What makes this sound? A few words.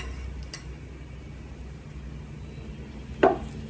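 metal cylinder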